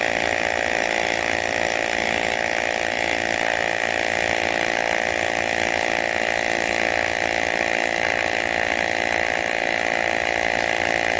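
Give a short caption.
Welding arc on aluminium pipe giving a loud, steady buzz.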